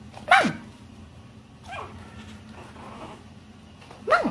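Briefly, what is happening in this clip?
A small puppy yapping: short, high barks that each drop in pitch.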